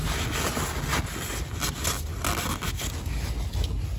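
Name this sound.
shop towel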